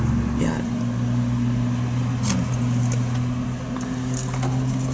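Steady low hum of an idling vehicle engine heard inside the cab, with a deeper rumble under it that drops away about half a second in. A few faint clicks sound over it.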